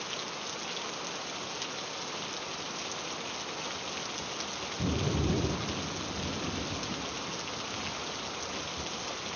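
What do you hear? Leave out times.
Steady rain.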